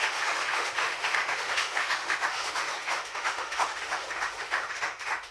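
Audience applauding to welcome a speaker, a dense patter of many hands clapping that tapers off near the end.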